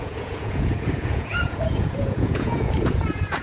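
Wind buffeting a phone's microphone as an uneven low rumble, with a few short, faint high chirps and some light clicks in the second half.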